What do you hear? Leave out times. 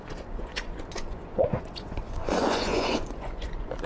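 Close-miked eating sounds of a woman biting and chewing sauce-glazed fried dough balls: a dense run of small clicks and crackles.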